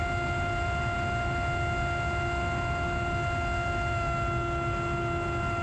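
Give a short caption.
FPV quadcopter's motors and propellers whining at a steady pitch.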